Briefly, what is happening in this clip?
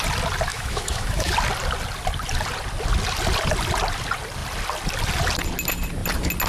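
Small waves lapping and washing over a pebbly shore.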